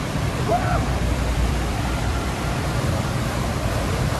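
Artificial rock waterfall running with a steady rush of water.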